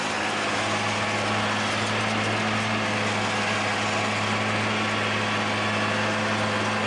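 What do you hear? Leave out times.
John Deere 8100 tractor's diesel engine running at a steady, even drone, heard from inside the cab while it pulls and powers a John Deere 946 discbine cutting hay.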